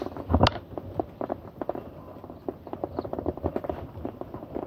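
A landed fish struggling in a wire-mesh landing net on grass while the hook is worked out of its mouth: a quick, irregular run of soft slaps, taps and rustles, with one sharper click a little under a second in.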